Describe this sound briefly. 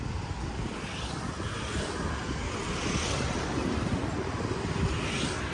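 Road traffic going by, mostly motorbikes, several passing close and fading away one after another, over a steady rumble of wind on the microphone.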